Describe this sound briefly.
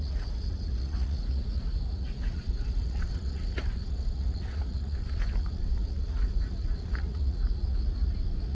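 Steady chorus of crickets trilling in the grass, a fast pulsing high-pitched buzz that holds throughout. A low rumble runs underneath.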